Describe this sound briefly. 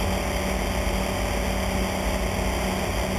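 Small airplane's engine and propeller droning steadily in level cruise flight, one constant pitch with no change in power.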